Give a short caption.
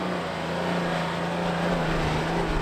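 4WD ute engine at full throttle in third gear, labouring up a steep soft-sand dune.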